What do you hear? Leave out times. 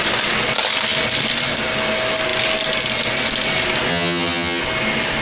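Gray Shark vacuum running steadily with its brushroll on, sucking up a 'mermaid mix' mess-test spread of small debris. The debris rattles and crackles up the vacuum in repeated stretches, over a steady motor whine.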